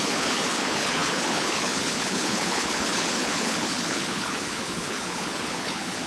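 Shallow river water running fast over stones: a steady, even rush of flowing water that eases slightly toward the end.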